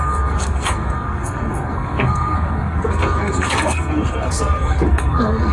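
Outdoor background: a steady low rumble with a faint beep that sounds about once a second, and a few light knocks.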